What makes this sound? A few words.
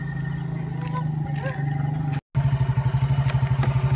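motorcycle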